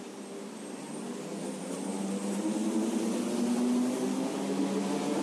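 ÖBB S-Bahn electric multiple unit pulling away and picking up speed. Its drive whines in several tones that rise slowly in pitch while the sound grows louder.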